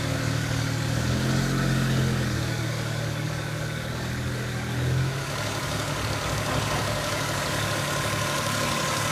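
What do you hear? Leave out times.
Suzuki Carry kei truck's small three-cylinder engine idling, its speed rising and falling briefly several times.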